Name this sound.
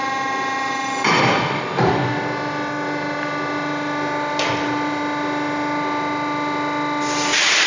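tyre changer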